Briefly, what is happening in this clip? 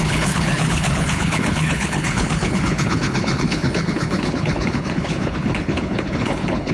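Durango & Silverton No. 493, a K-37 class 2-8-2 narrow-gauge steam locomotive, running under steam with a fast rhythmic beat from its exhaust and running gear.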